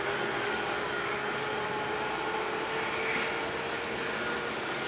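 Boeing 737-200's Pratt & Whitney JT8D turbofan engines running as the jet lands: a steady rushing noise with several whining engine tones over it.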